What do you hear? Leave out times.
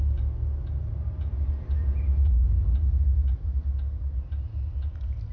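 Deep, steady rumbling drone with faint regular ticking over it, a tense underscore in the film's soundtrack.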